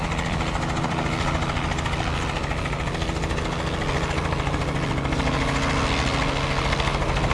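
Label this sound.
helicopter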